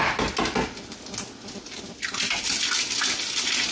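Eggs frying in hot canola oil in a nonstick pan: crackling and spattering, with a few sharp clicks in the first second and a denser, louder sizzle from about two seconds in.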